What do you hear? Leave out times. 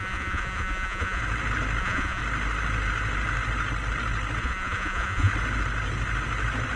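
Engine of a Pou-du-Ciel (Flying Flea) light aircraft running steadily at an even speed as the plane taxis across grass, heard from a camera mounted on the airframe.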